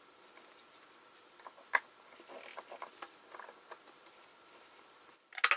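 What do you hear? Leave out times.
Socket ratchet clicking rapidly as it runs the nuts down onto the steering-arm studs of a swivel housing.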